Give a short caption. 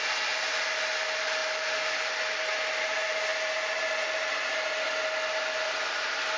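Embraer 175's two CF34-8E turbofan engines running at taxi thrust as the jet rolls past.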